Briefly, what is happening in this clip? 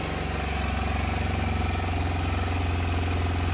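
Kawasaki Ninja 125's single-cylinder four-stroke engine idling steadily.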